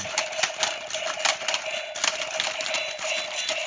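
Toy remote-control combat robots' small electric motors whining steadily, with rapid, irregular plastic clacks as their punching arms swing and hit each other.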